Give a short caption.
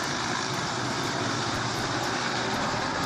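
Mi-17 twin-turbine helicopter flying overhead: a steady, loud rush of turbine and rotor noise with a low hum underneath.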